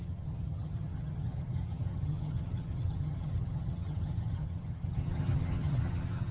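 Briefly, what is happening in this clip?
Low, steady engine-like rumble under a high, evenly pulsing chirp like crickets at night.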